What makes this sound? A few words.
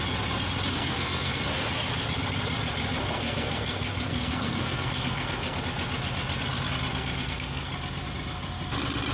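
ATV engine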